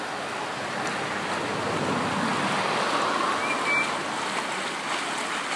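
Steady splashing and rushing of water as a dog swims through a creek. A brief faint high whistle sounds about three and a half seconds in.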